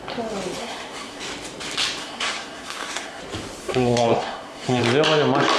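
Black construction paper being handled: soft rustles and light clicks, with one sharper click about two seconds in. A person's voice takes over for the last two seconds.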